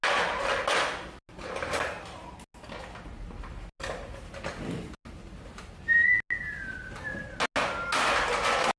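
Short rustling, scraping strokes, the loudest a little after seven and a half seconds in, with a high whistle about five and a half seconds in that slides down in pitch and a short steady whistle near the end.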